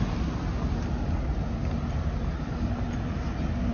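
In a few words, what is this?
traffic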